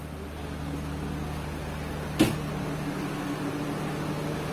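Steady mechanical hum inside a passenger train carriage, slowly growing louder, with one sharp knock about two and a half seconds in.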